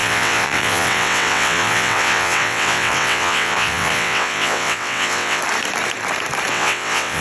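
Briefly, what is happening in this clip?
Audience giving a standing ovation: sustained applause.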